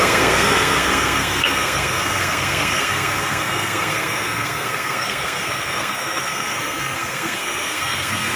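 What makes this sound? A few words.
vehicle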